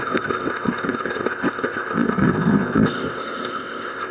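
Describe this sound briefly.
Muffled underwater sound recorded through a submerged camera.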